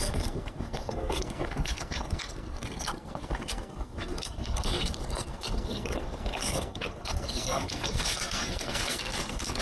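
Close-miked mouth sounds of a person biting and chewing soft roast chicken, with many sharp wet clicks and smacks as the meat is pulled off with the teeth.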